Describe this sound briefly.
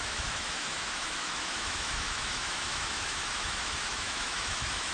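Waterfall rushing down sloping granite slabs, a steady loud hiss of white water, with scattered short low bumps.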